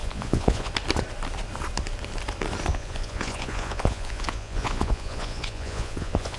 Sound effects > Human sounds and actions
Rubbery shoes MKE600
Subject : Walking indoors with my shoes on some tiles. Date YMD : 2025 June 29 Sunday Morning (07h30-08h30) Location : Albi 81000 Tarn Occitanie France. Sennheiser MKE600 with stock windcover P48, no filter. Weather : Sunny no wind/cloud. Processing : Trimmed in Audacity. Notes : Cheap walking shoes from decathlon, probably 3-4 year old by now... Tips : With the handheld nature of it all. You may want to add a HPF even if only 30-40hz.
floor, rubber, footsteps, indoor, MKE-600, light